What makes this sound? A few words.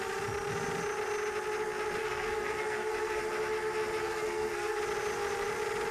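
drone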